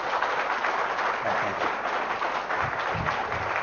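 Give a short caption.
Audience applauding.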